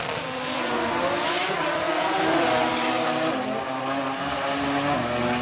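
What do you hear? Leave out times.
Two drag-racing cars at the starting line, engines revving with a rapid string of pops.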